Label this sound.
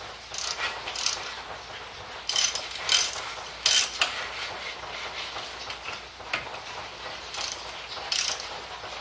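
brake caliper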